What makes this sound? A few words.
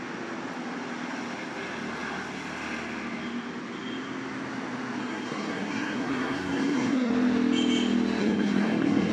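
UTV engine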